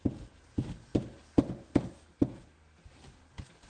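Small bottle of weathering pigment powder being tapped to shake powder out onto the fabric: six muffled taps about half a second apart, then a faint one near the end.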